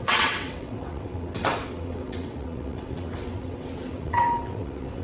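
Knocks and a clink of a pipe being worked loose and pulled from the top of a Subaru boxer engine: a sharp knock, a lighter knock about a second later, and a short ringing metallic ping near the end.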